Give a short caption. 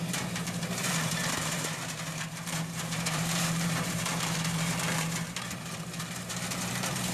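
Shaktiman side-discharge flail mower on a compact tractor, its rotor shredding pruned vine branches and leaves: a steady engine and rotor hum under a constant dense crackle and clatter of material being smashed by the flails.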